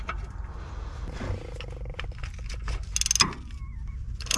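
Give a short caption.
Metal hand tools and suspension parts clinking, clicking and scraping as a mechanic works by hand on a car's front suspension and CV axle.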